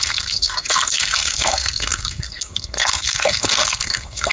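Hands splashing and sloshing in shallow lake water, an irregular run of small splashes and trickles.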